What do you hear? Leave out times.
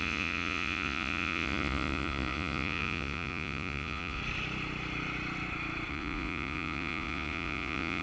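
KTM supermoto's single-cylinder engine under way, its revs rising and falling, with wind rushing over the microphone.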